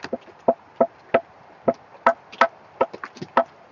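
Irregular short taps and clicks, about two or three a second and varying in strength, of a nail-polish brush dabbing against a carved wooden plank.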